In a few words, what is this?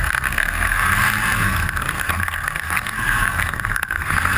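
snowmobile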